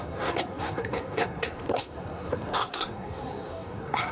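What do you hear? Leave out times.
Scattered clicks, taps and clinks of kitchen things being handled on a counter.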